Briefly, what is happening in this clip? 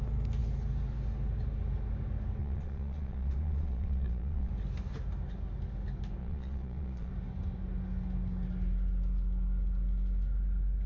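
Double-decker bus engine and drivetrain heard from the upper deck.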